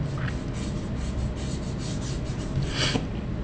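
Colored pencil scratching across paper in short, quick shading strokes, with a slightly louder stroke near the end.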